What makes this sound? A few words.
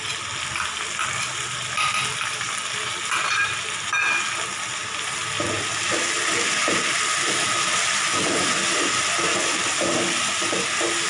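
frying food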